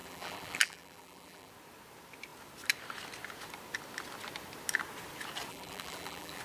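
Scattered small clicks and rustles of hands handling a motorcycle rear brake caliper's guide pin and rubber seal, working the greased pin back through. The loudest click comes about half a second in.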